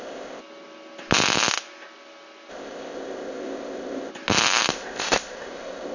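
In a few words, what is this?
welder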